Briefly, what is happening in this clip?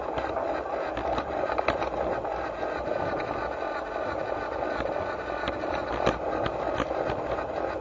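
Model locomotive running along a garden railway: a steady mechanical whirr with scattered sharp clicks as its wheels pass over the track.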